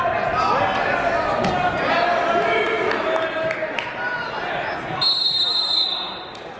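Shouting from spectators and coaches in a gym during a wrestling takedown, then a referee's whistle blown once, about five seconds in, for just over a second to stop the action. Scattered sharp knocks follow.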